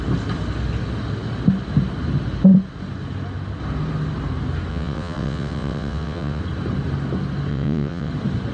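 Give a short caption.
Ambience of a crowded meeting room.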